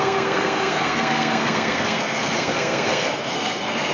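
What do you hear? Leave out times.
A diesel-electric locomotive hauling a passenger train comes closer and passes.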